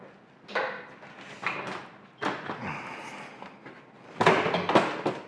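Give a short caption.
Irregular knocks and clunks of hard objects being picked up and set down.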